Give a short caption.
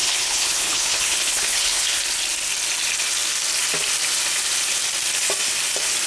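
Strips of green and red bell pepper and onion sizzling steadily in oil in a frying pan as canned diced tomatoes are tipped in from a bowl.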